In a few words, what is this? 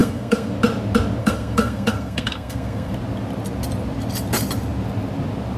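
hammer and anvil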